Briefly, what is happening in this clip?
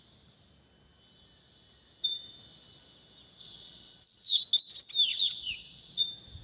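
Blue-rumped parrots giving sharp, high, downward-slurred call notes.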